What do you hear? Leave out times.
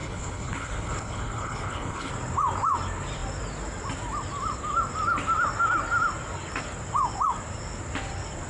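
Outdoor ambience.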